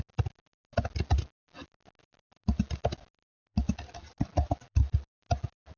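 Typing on a computer keyboard: quick runs of keystrokes in several bursts with short pauses between them.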